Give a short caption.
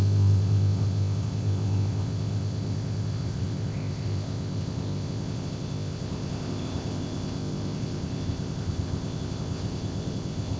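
Steady cabin drone of a propeller aircraft in flight: a loud, low, even hum with a pitched tone over rushing noise.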